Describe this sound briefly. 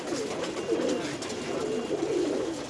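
A flock of domestic pigeons cooing together, many low warbling coos overlapping without a break.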